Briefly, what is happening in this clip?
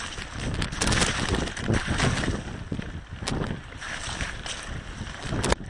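Wind buffeting the microphone of a camera mounted on a mountain bike as it rides down a wet, rocky track, the bike rattling and jolting over stones and gravel.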